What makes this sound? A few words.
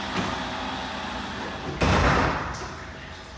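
door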